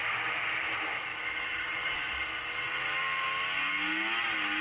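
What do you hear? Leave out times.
Arctic Cat ZRT600 snowmobile's three-cylinder two-stroke engine running under way, with a strong rushing hiss of wind and track.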